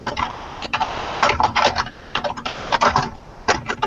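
Computer keyboard being typed on: an uneven run of key clicks, some in quick clusters.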